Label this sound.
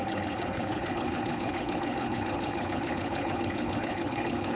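sewing machine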